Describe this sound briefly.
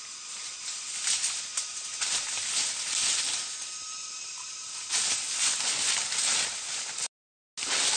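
Footsteps crunching and rustling through dry leaf litter and forest undergrowth as a person walks and climbs, with a crackle of twigs and leaves.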